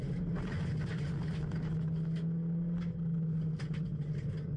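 Ford Fiesta R1 rally car's engine running hard at steady high revs, heard from inside the cabin on a gravel stage. Gravel ticks and pings against the car's underside a few times.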